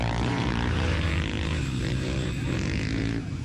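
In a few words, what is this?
dirt bike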